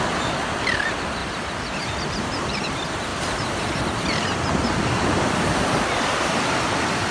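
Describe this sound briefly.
Low surf washing up the beach with wind buffeting the microphone, steady throughout.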